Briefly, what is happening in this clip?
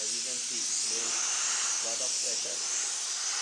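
Compressed air rushing out of the opened brass ball valve on a dental air compressor's tank.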